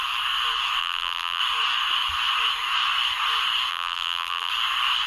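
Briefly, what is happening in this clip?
Florida swamp night chorus: a dense, steady din of calling frogs.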